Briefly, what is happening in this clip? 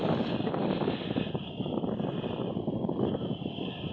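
Steady wind rush on the microphone mixed with road and engine noise from a moving vehicle.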